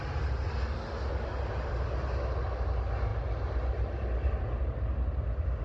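Jet airliner's engines at takeoff thrust during the takeoff roll: a loud, steady, deep rumble.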